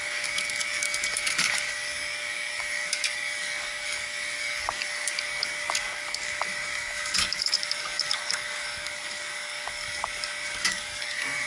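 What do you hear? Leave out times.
Hands working the wiring of a heat pump's electrical control box.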